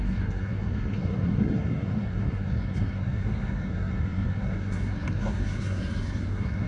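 Boat engine running at a steady idle, a constant low hum with wind and water noise over it, and a few faint clicks.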